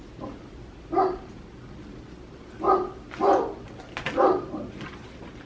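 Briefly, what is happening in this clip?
Dogs barking.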